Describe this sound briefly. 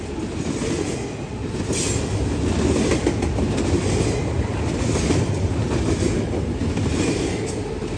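Double-stack intermodal freight train of BNSF well cars rolling past at speed. A steady rumble of car wheels on the rails.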